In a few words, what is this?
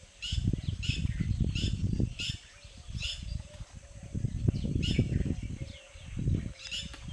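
wind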